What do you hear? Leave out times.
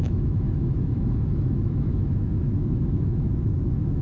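Boeing 777-200's GE90 engines and airflow heard inside the cabin while climbing after takeoff: a steady, loud, deep rumble.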